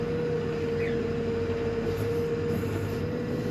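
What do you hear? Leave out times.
Hidromek HMK 102S backhoe loader's diesel engine running steadily under digging load, heard from inside the cab, with a constant high whine over the low engine rumble as the backhoe arm digs.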